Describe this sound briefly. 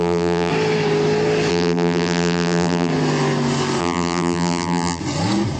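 Speedboat engine running flat out, a steady high-revving note over the hiss of spray and wind that slowly drops in pitch.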